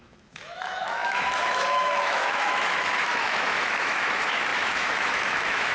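Audience applause breaking out about half a second in and continuing steadily, with a few cheering voices just after it starts.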